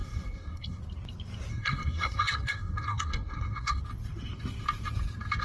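Irregular sharp metallic clinks and taps, some with a short ring, as the drain plug with its new crush washer is threaded back into the oil pan and a wrench is fitted to it, over a steady low background rumble.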